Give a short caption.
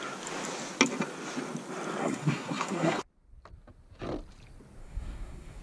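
Kayak paddle strokes in calm water: the blade dipping and splashing, with a few sharp knocks.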